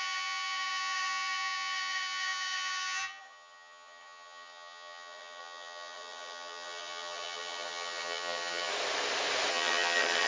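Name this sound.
freight train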